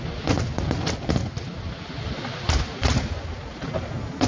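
Aerial fireworks shells bursting: a run of sharp bangs at irregular intervals, several close together in the first second and a half, then more around three seconds in and one near the end.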